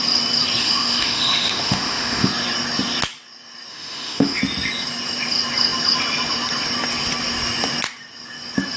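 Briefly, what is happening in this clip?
Ruike Criterion M61-G multi-tool's implements being opened and closed, giving many small metallic clicks and four loud sharp snaps. Crickets chirp steadily underneath.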